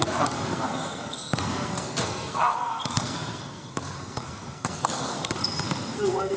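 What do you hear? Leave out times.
Basketball dribbled hard on a hardwood gym floor, a run of sharp bounces, with voices talking in between.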